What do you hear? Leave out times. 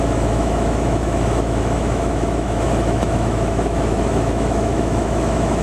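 Cessna 172 Skyhawk's piston engine and propeller droning steadily, heard inside the cockpit.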